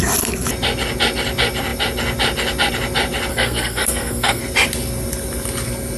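Shiba Inu panting quickly and faintly, about five breaths a second, breaking off about two-thirds of the way in. A single sharp click comes just before the panting stops.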